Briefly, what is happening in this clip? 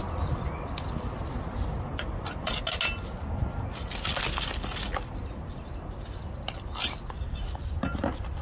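A trowel and a gloved hand working potting mix into a plastic pot: a dozen or so sharp knocks and clicks as the trowel strikes the pot.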